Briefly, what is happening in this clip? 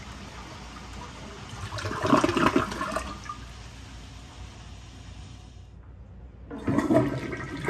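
A 1973 Kohler Placid siphon-jet toilet flushing.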